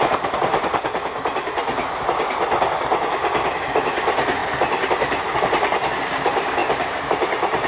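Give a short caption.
LHB Duronto Express coaches hauled by a WAP-4 electric locomotive passing at speed.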